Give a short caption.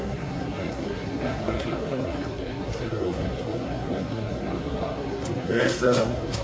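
Crowd babble of a busy exhibition hall: many people talking at once as a steady background.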